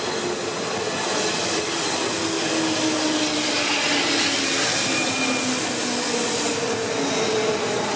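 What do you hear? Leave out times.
Orange JR West 201 series electric multiple unit pulling away.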